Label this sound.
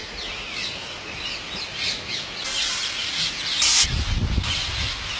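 parakeet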